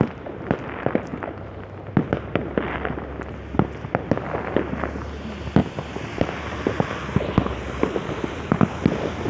New Year's fireworks, Severodvinsk, Russia - New Year's fireworks
New Year's fireworks.
Severodvinsk, Arkhangelsk Oblast, Russia